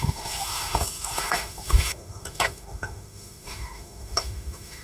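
Hand mixing wet marinated chicken pieces with flour in a stainless steel bowl: soft squelching and rustling for about two seconds, then a few scattered light clicks against the bowl.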